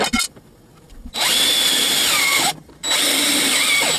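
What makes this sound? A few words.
drill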